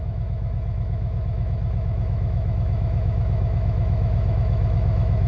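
Peterbilt truck's diesel engine running with a steady, fast low pulsing and a constant hum, heard from the driver's seat and slowly getting a little louder.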